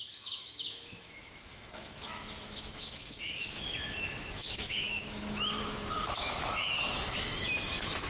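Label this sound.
songbirds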